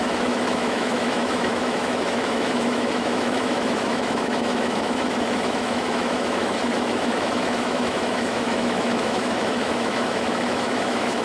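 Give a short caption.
Old manual milling machine running steadily, with a constant motor-and-drive hum while its cutter mills a metal workpiece.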